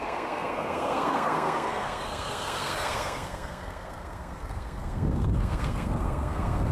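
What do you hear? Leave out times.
A road vehicle passing by.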